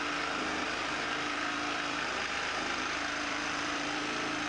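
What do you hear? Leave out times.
Corded Sawzall reciprocating saw cutting through the subfloor along a wall, blade held flat and shallow.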